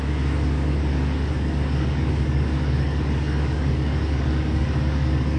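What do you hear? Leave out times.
The engine of the tow vehicle hauling a catamaran on its hydraulic trailer up the ramp by a chain, running steadily with a low, even drone.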